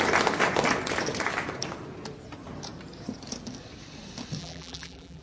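Applause dying away over about two seconds, leaving a few scattered claps.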